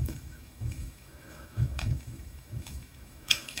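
A few faint clicks about a second apart from a small screwdriver turning a self-tapping screw into a plastic model part, the screw cutting its own thread.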